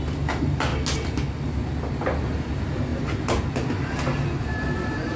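Feteer dough being stretched, tossed and slapped down on a steel counter by hand: a handful of sharp, irregular slaps over a steady low rumble.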